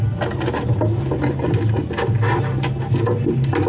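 Irregular small clicks and rubbing as a metal nut is turned by hand onto a bolt through the floor of a wooden bicycle crate.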